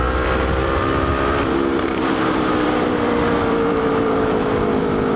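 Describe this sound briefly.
Kawasaki Ninja 250 parallel-twin engine under way.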